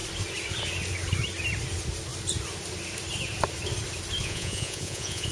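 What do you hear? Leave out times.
Outdoor ambience: small birds chirping on and off over a low steady hum.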